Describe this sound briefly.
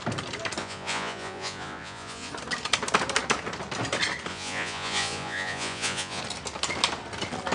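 Birds chirping in outdoor ambience, with many short, sharp, irregular clicks.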